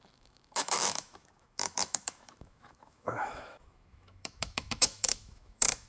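Irregular sharp plastic clicks and snaps, with a few short rasping scrapes, as plastic body trim pieces and their clips are handled and pushed into place.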